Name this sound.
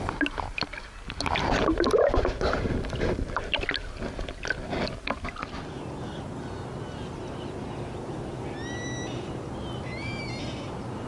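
water splash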